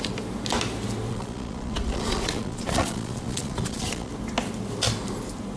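Light plastic clicks and taps, irregular with a few sharper ones, of modular power-supply cables and their plastic connectors being handled.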